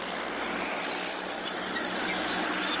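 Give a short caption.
Crawler bulldozer running steadily as it works over loose dirt, a dense engine-and-machinery noise with a low hum underneath.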